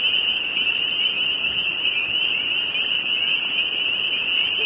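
Dense chorus of spring peepers: many frogs' short, high rising peeps overlapping into a steady, shrill din.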